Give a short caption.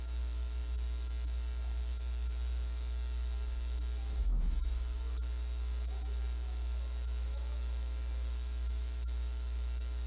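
Steady low electrical mains hum.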